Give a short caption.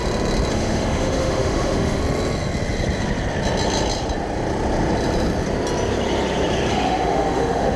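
Go-kart's motor running under way, heard from on board the kart, with its pitch rising and falling as the kart speeds up and slows through the corners.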